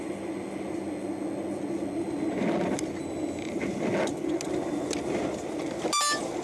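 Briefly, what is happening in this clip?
Car cabin and road noise from a dash cam as the car slides off a snowy road.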